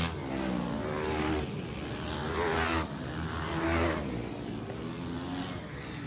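Motocross dirt bike engines revving hard as the bikes pass, the pitch climbing and dropping again and again with throttle and gear changes.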